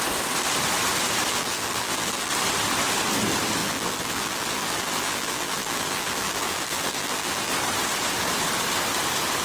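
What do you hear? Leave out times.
Steady rain falling.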